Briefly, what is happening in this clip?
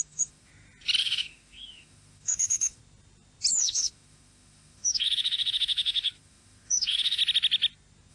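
Small songbirds calling and singing.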